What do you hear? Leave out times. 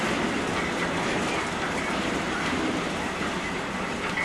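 SM42 diesel-electric shunting locomotive running at idle while a depot turntable slowly turns it: a steady low rumble.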